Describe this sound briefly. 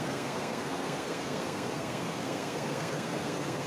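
Steady rush of water running through a rock-walled mine drainage culvert.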